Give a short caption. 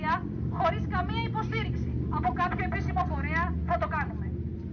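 A woman speaking Greek through a handheld megaphone, reading a statement without a pause. Her voice is thin, with no low end, and a steady low rumble runs underneath it.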